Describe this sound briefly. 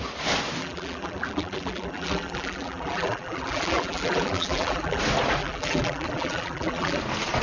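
Irregular scuffing, scraping and rustling of people clambering through a narrow cave passage, clothing and hands brushing against the rock.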